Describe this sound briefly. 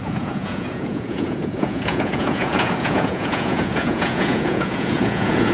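Ol49 steam locomotive and its train of two-axle vintage passenger coaches passing close by, the wheels knocking over the rail joints. The sound grows gradually louder as the coaches roll past.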